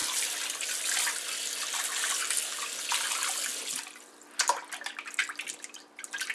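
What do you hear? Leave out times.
Water splashing as hands rub raw chicken wings in a plastic bowl of water.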